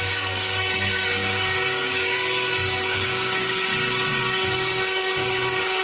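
YuXiang F06 RC helicopter's direct-drive brushless motors and rotors running in a hover. It makes a steady, high-pitched electric whine with a whirring hiss.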